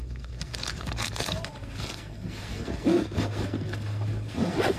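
A small plastic packet rustling and clicking as it is handled and packed into a canvas tackle bag, over a low steady hum. Brief faint voices come about three seconds in and near the end.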